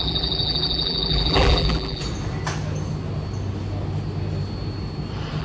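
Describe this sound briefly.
Skytrain platform screen doors and train doors sliding shut: a high-pitched door-closing warning tone sounds.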